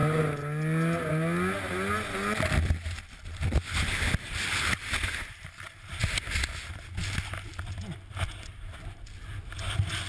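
Helmet-camera audio of a snowmobile in an avalanche. After a brief silence, the snowmobile engine revs with a wavering pitch for about two seconds. It then gives way to rough rushing noise full of thumps and knocks as the rider is carried through the snow.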